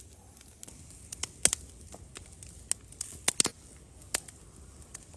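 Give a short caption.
Campfire crackling, with sharp irregular pops over a faint steady low rumble.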